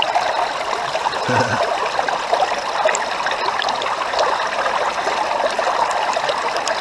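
River water flowing through a gold sluice box, heard with the camera held underwater in the sluice: a steady rush of water with small scattered clicks.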